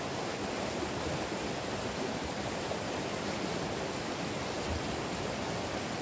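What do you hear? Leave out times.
Shallow, fast-flowing mountain stream rushing over rocks: a steady, even rush of water.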